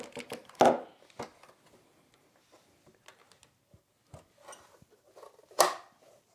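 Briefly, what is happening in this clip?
Clear plastic wrapping on a hard drive crinkling as it is handled and pulled open, in several spells. Between them come a few sharp clicks and knocks.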